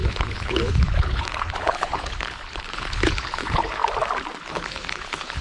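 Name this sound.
canoe paddle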